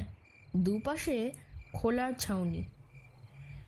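Crickets chirping as a steady night ambience laid under the reading.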